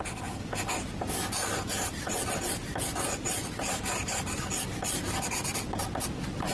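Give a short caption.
Pencil sketching on the paper of a spiral-bound sketchbook: quick scratching strokes with frequent sharper ticks.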